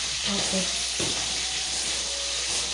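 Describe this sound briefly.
Food sizzling in a hot pan, a steady hiss.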